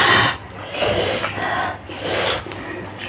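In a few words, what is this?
breathing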